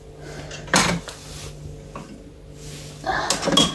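Handling noise at a Brother embroidery machine while its thread is changed to a red spool: a sharp click about half a second in, then rustling with small clicks and knocks near the end as the spool and thread are handled.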